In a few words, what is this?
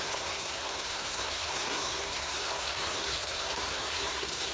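water spout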